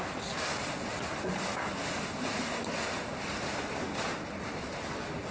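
Large white sheet being swirled and flapped, giving an uneven rustling, swishing noise with a few sharp clicks.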